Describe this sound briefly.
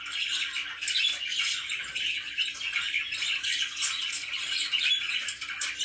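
Pet budgerigars chirping and chattering in a busy, continuous stream of short calls.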